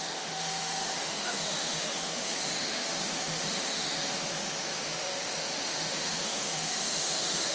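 Kranzle 1122TST electric pressure washer spraying water onto a car's bodywork with the gun held open: a loud, steady hiss of the water jet over a faint, even motor hum.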